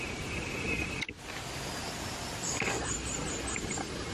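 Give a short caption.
Steady outdoor forest ambience, a constant hiss.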